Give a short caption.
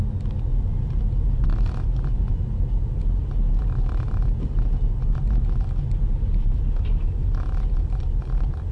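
Low, steady rumble of a car on the move, picked up by a dashboard camera inside the cabin.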